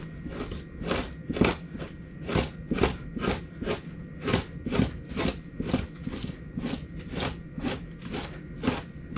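Two-handled fleshing knife pushed in repeated strokes down a beaver pelt on a fleshing beam, scraping fat and meat off the hide. The strokes come about twice a second.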